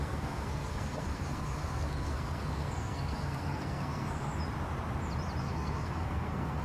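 A steady low rumble, with a small songbird singing high, quick trilled phrases over it from about half a second in until near the end.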